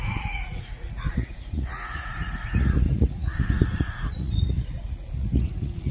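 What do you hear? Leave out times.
Gusty pre-storm wind buffeting the microphone, with birds calling over it.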